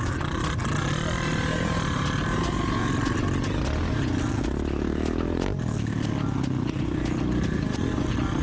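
Dirt bike engine running while riding, revving up once about halfway through before dropping off abruptly, with scattered sharp clicks over the steady rumble.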